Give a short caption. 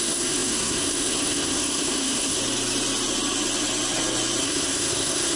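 Surface grinder with an abrasive-belt attachment running steadily while the fine belt grinds across a hardened steel knife blade, throwing sparks. It is a very light truing pass after straightening, taking off about half a thousandth of an inch to flatten a small dip.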